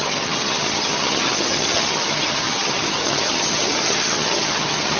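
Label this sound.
hair dryer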